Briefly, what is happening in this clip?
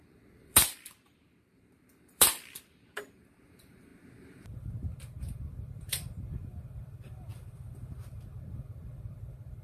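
Glock 20 10mm pistol with a SilencerCo Hybrid 46 suppressor firing subsonic HSM 200-grain full metal jacket rounds.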